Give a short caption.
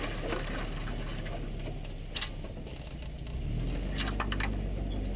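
1986 Toyota pickup's engine running at low speed as the truck crawls through brush, its pitch rising and falling with the throttle. Branches and brush crack and scrape against the truck throughout.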